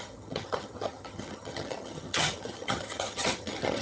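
Cardboard cereal box being pried open at the top, its glued flaps pulled loose in a series of sharp snaps and clicks with light rustling between them; the loudest snap comes about two and a half seconds in, another about a second later.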